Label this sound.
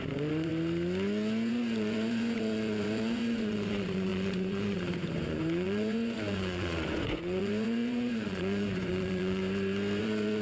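snowmobile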